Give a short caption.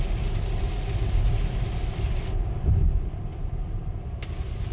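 Cabin noise of an electric Tesla Model X driving on a wet highway: a steady low rumble of tyres on the road with a hiss of water spray, and no engine sound.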